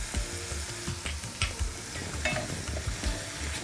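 Onion, ginger and garlic paste with red chilli powder frying in oil in an enamelled cast-iron pan, sizzling while a spatula stirs and scrapes it, with scattered light taps of the spatula.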